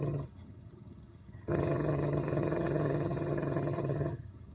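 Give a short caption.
Dog rumbling with each breath.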